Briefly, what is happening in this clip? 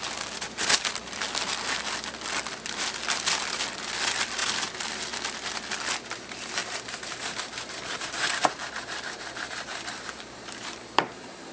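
Paper crinkling and rustling as a translucent paper sheet is rolled and pressed by hand around a cotton candy burrito.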